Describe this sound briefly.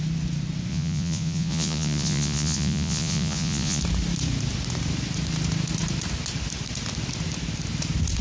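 A wood cooking fire crackling, with many sharp pops over a low steady hum.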